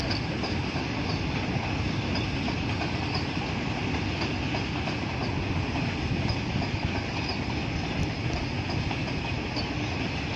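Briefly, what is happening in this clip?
A freight train of BTPN tank wagons rolling past with a steady rumble and the clatter of wheels over the rail joints.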